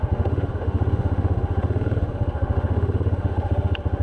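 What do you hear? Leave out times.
ATV engine idling steadily, picked up close from the handlebars.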